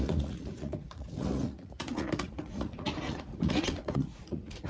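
Hands handling a cardboard laptop box: scattered light taps and rubbing of fingers and long nails against the box, with a couple of sharper knocks a little before the end.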